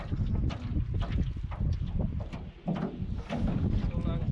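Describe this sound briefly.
Wind rumbling on the microphone, with frequent small knocks and rattles from a cast net being gathered and handled in an aluminum jon boat.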